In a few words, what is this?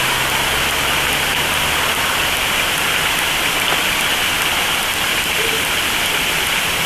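background noise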